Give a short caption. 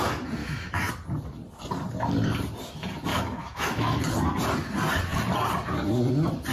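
A French Bulldog making low vocal sounds on and off.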